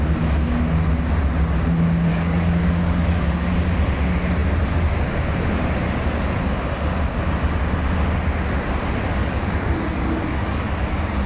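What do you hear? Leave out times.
Steady traffic noise from a busy toll road.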